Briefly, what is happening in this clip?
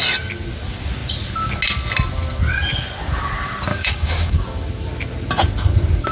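Metal fork clinking against a ceramic bowl and a metal pot as boiled sweet potatoes are forked out.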